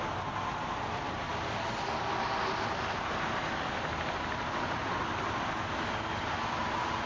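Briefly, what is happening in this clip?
Steady noise of heavy truck engines running.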